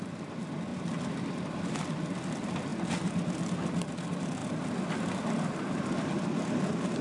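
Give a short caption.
Boeing 737 landing, heard from the cabin over the wing.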